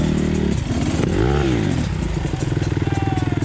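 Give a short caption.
Dirt bike engine running steadily at low revs over rough trail, with a few brief rises in pitch as the throttle is opened.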